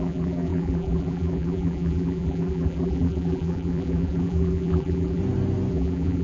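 An engine running steadily with a low drone that holds an even pitch.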